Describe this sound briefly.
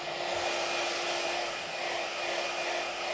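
Steady hair-dryer-like whir of an iTeraCare handheld wand's fan blowing warm air, with a constant hum.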